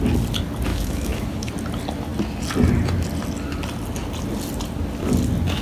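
Eating rice by hand: soft chewing with small scattered mouth clicks, and fingers mashing and mixing rice on a steel plate.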